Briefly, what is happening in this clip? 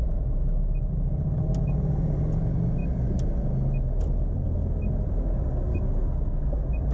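Car engine and road noise heard from inside the cabin while driving slowly: a steady low rumble.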